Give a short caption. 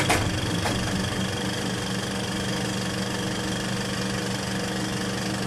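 Old film projector running with a steady hum and scattered crackling clicks.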